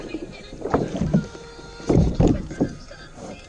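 Irregular knocks and low thumps of fishing rods and gear being handled on a plastic pedal kayak, with water around the hull. Near the end a sudden loud hissing buzz starts.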